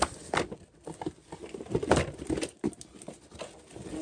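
Cardboard toy box being handled and pulled open: irregular rustling, crinkling and tearing, with scattered sharp knocks, the loudest near the end.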